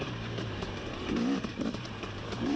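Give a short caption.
KTM 250 SX two-stroke dirt bike engine revving hard, its pitch climbing and dropping over and over as the throttle is opened and closed while riding.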